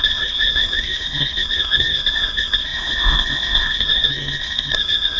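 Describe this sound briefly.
Night chorus of the African bush: a dense, steady shrill trilling at two high pitches.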